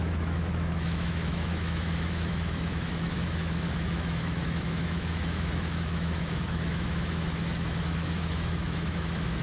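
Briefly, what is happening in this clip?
Steady drone of a propeller aircraft in flight: a constant low hum made of two steady low tones under an even hiss.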